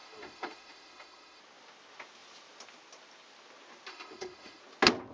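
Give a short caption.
Small clicks and knocks of a mirrored bathroom cabinet door being handled.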